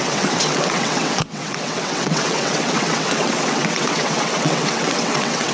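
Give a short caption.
Steady rain with rainwater running, heard as an even hiss flecked with small scattered taps.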